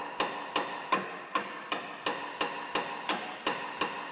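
Hammer blows on a rusted steel rear suspension knuckle, tapping the upper control arm up out of the knuckle's spread pinch. The blows come in an even rhythm of about three a second, each with a short metallic ring.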